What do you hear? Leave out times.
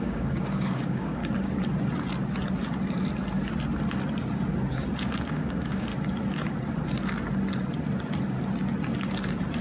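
Steady low background hum, with scattered soft clicks and rustles as a drawstring pouch is untied and opened and a microphone cable is pulled out of it.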